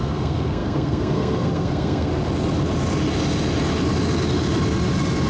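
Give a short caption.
Diesel locomotives of a Union Pacific freight train approaching.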